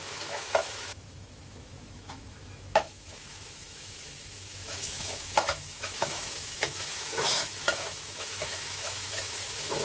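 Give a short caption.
Minced onions and garlic sizzling in hot oil in a metal pot as a metal spoon stirs them, with frequent scrapes and clinks of the spoon against the pot. The onions are being sautéed until tender and translucent.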